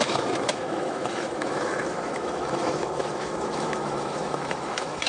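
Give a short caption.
Skateboard wheels rolling over asphalt in a steady rumble.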